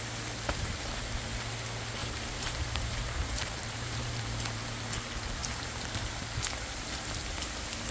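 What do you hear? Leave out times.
Steady rain: an even hiss with scattered drops ticking.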